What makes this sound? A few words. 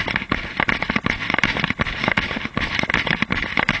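footsteps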